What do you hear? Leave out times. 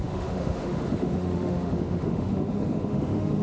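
Small outboard motor on an inflatable boat running at speed, its pitch rising and falling.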